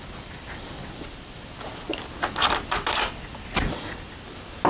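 Light handling sounds on a workbench: a cloth rag being rubbed and a small glass paint bottle handled. A cluster of short clicks and scuffs comes about two seconds in, followed by two sharper single clicks.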